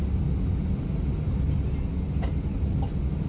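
Steady low cabin rumble of an Airbus A320-200 rolling along the ground after landing, heard from a window seat over the wing: engine noise mixed with the rumble of the landing gear on the tarmac. A faint click comes about two seconds in.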